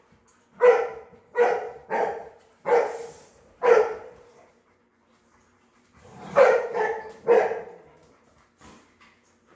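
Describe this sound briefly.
Dog barking repeatedly, in short runs of two or three barks with pauses between, about a dozen barks in all.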